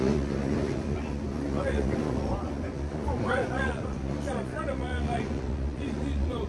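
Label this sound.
streetcar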